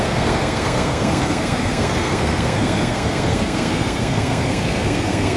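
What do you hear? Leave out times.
Waterfall and rocky stream in heavy monsoon flow, water rushing steadily over the rocks as one loud, even rush without breaks.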